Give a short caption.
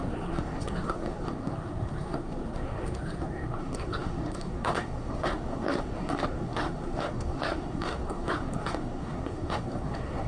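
Raw carrot being bitten and chewed.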